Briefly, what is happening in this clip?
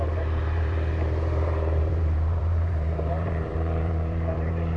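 Banner-towing single-engine light aircraft, its piston engine and propeller droning steadily as it flies past.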